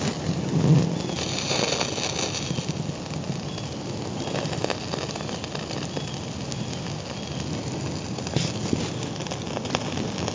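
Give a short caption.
Cotton-ball fire starters, one soaked in Vaseline and one in cooking oil and both wetted with water, burning with a faint hiss and crackle and pop.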